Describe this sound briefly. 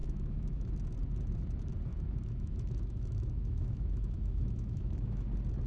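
Honda ADV160 scooter's single-cylinder engine running steadily on the move, mixed with wind and road rumble. The engine note shifts slightly now and then as the speed changes.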